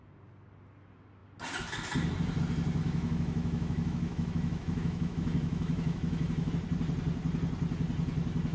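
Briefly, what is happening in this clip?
2002 Honda Recon ES ATV's single-cylinder four-stroke engine being cold-started on full choke with its electric starter after sitting unused for several months.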